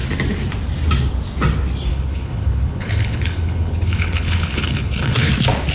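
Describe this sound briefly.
Crisp cabbage wedges rustling and crackling as they are handled and packed into a large glass pickling jar, with short clicks now and then, over a faint low hum.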